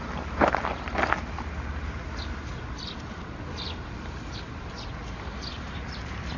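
Two sharp crunches on gravel about half a second in, from a Shiba Inu's paws as it noses for rose petals. After them a bird chirps repeatedly, a short high note about twice a second, over a steady low rumble.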